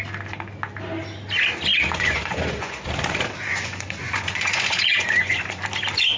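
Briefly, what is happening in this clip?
Several budgerigars around a tub of wheat: wing flaps as birds flutter in and land, scattered short chirps and chatter, and light clicking as they peck at the grain, over a steady low hum.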